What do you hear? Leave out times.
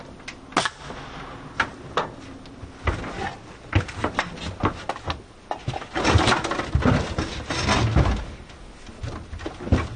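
Cordless nail gun firing single nails into window trim.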